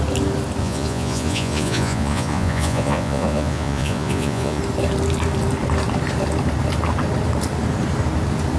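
A Pomeranian puppy chewing and biting at bits of food held out on chopsticks: quick, irregular clicks and smacks, over a steady low hum.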